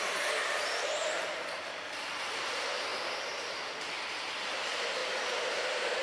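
Electric motors of 1/8-scale Tekno EB48 RC buggies whining as they race on a dirt track, the pitch sliding up and down as the cars speed up and slow, over a steady rushing noise.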